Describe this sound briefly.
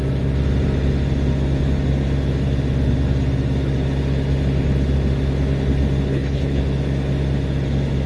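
Steady diesel hum of a parked refrigerated tractor-trailer running, holding one even speed throughout.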